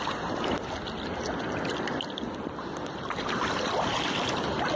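Seawater lapping and sloshing close to the microphone, with many small splashes and crackles that get busier about three seconds in.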